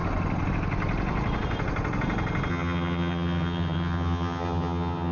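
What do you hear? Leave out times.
Commuter motorcycle engine running steadily while riding through town traffic, with a heavy low rumble.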